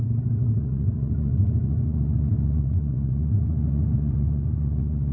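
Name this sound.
car engine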